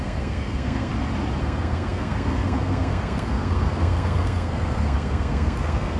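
Steady low rumble of street traffic, with a couple of faint clicks about three and a half seconds in and near the end.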